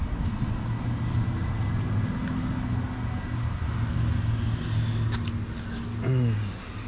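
Engine of a 1972 Ford F250 idling with a steady low rumble. A short sound sliding down in pitch breaks in near the end.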